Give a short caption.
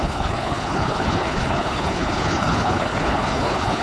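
Gullfoss waterfall: a loud, steady rush of a large volume of water plunging into the canyon.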